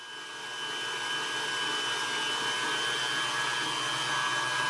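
Electric stand mixer running steadily with a high whine, whipping butter and icing sugar into buttercream. It gets louder over the first second, then holds an even pitch.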